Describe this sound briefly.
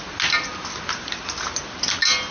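Hands mixing raw quail and spice marinade in a stainless steel bowl: soft wet squishing with scattered light clicks and taps against the steel.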